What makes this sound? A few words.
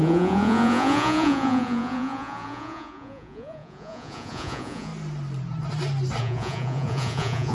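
car engine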